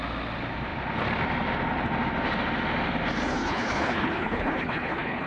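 Sonalika tractor's diesel engine working hard under load, hauling a trolley through soft, rutted dirt: a loud, dense rumble, with a brief rush of higher noise a little past the middle.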